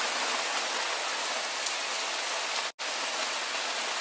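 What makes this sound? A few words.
rain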